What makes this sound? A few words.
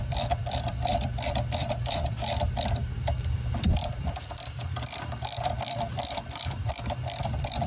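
ratchet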